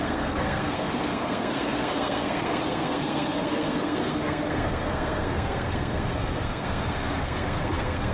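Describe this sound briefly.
Mercedes-Benz Actros 4141 tipper's V6 diesel engine idling steadily.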